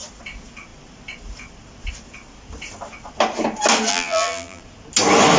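1975 Hoover Starlight U2002 upright vacuum cleaner switched on near the end: after a few faint knocks, its motor starts suddenly and runs with a steady hum and whoosh, still rising a little as it comes up to speed.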